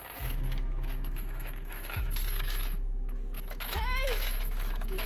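Heavy electrical clunks as banks of overhead fluorescent lights switch on, three in a row, each followed by a deep steady hum. A brief wavering cry comes just after the third.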